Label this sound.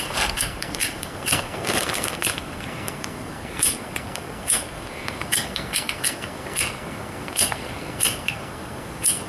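plastic bag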